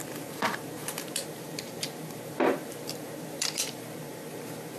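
Sharp plastic and metal clicks of an L-Drago Guardian Beyblade top being fitted together by hand, its face bolt, wheels, track and bottom parts clicking into place. There is a handful of separate clicks, the loudest about two and a half seconds in and a quick pair a second later.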